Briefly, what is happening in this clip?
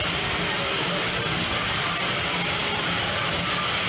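Dumbo the Flying Elephant ride circling, heard as a steady hiss.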